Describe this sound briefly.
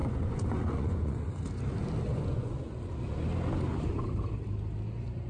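Toyota 4Runner's 4.0-litre V6 engine running under load as the truck crawls up a rutted dirt hill, with tyres crunching and scraping over dirt and gravel.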